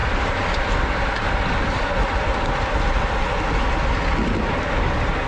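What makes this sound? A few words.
bicycle wind noise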